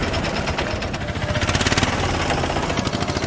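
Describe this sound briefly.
A vehicle engine running close by with a fast, even chugging.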